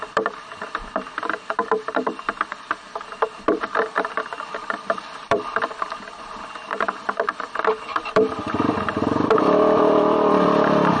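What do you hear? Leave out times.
Trail dirt bike engine running at low revs over a muddy, rutted track, with frequent sharp knocks and rattles as the bike jolts over the ruts.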